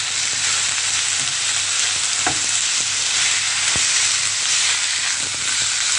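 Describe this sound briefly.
Minced beef sizzling in oil in a nonstick frying pan: a steady, even hiss, with a spatula stirring and breaking up the meat.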